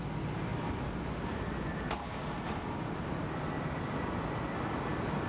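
Steady rumbling background noise of a car park, with a single sharp knock about two seconds in.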